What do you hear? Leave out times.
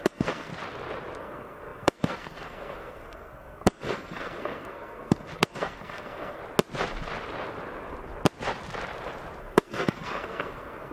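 Skull Crusher multi-shot firework cake firing tube after tube.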